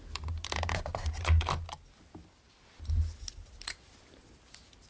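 A plastic mini lipstick tube being lifted out of its cardboard kit box: a run of quick plastic clicks and handling thumps, another thump about three seconds in, and one sharp click just before four seconds.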